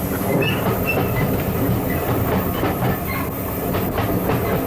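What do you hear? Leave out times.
Heritage passenger train running along the line, heard from aboard a carriage: a steady rumble of wheels on the track with clicking over the rail joints and brief, faint high wheel squeals.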